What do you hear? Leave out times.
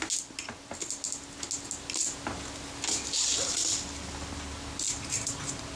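Tiny metal screws clicking and rattling in a plastic compartment box as they are picked through with tweezers: scattered light clicks with a few short rustles, over a faint steady hum.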